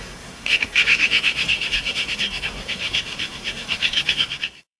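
Graphite pencil scratching on drawing paper in rapid, even back-and-forth shading strokes, several a second. The strokes start just under a second in and stop shortly before the end.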